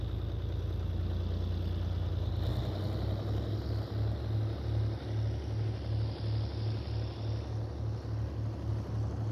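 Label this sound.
diesel locomotive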